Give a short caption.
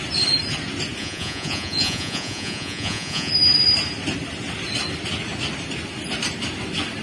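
Indian Railways freight train of loaded open-top wagons rolling past at speed: a fast, steady clickety-clack of wagon wheels over rail joints.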